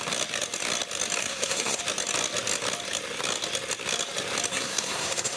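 Electric hand mixer running steadily, its twin beaters whisking an oil, sugar and egg batter in a glass bowl.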